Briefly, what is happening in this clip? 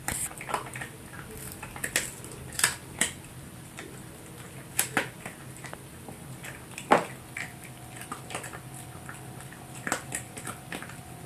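Toy poodle chewing a dental chew gum, faint irregular crunches and clicks with a few sharper bites.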